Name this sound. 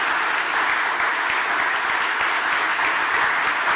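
audience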